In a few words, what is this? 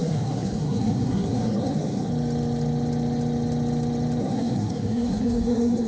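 diesel engine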